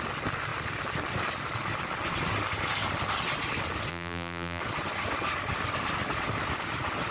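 Công nông farm truck's diesel engine running as it drives along, with road noise and a few short clicks about two and a half seconds in.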